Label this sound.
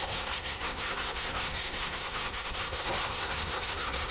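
sanding, grinder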